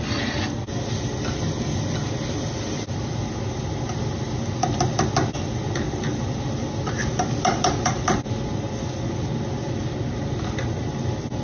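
Cookware clinking against a pot over a steady hiss: a few light clinks, then a quick run of sharp metal taps about seven seconds in as a mesh strainer of red lentils is knocked against the pot's rim, and a single knock near the end.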